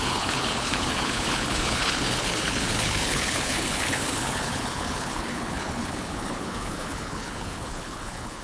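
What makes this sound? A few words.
fountain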